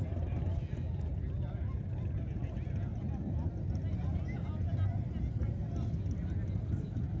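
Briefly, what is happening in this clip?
Car engine idling steadily, with a crowd talking.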